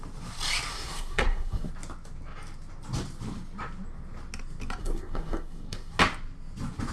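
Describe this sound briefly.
A cardboard shipping case opened by hand: tape and flaps tearing and the cardboard rustling and scraping, with scattered sharp knocks as the metal card tins inside are handled and set down.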